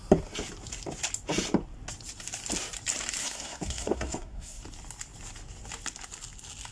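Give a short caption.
Anti-static plastic bag around a motherboard crinkling and rustling as hands handle it and work the board out.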